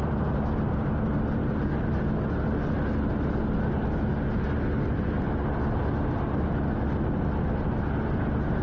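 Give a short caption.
Honda VFR1200X's V4 engine running steadily at highway cruising speed, with a constant rush of wind and road noise. It stays even and loud, with no change in pitch.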